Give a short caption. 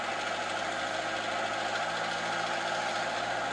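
Crickets chirping steadily with a few faint clicks.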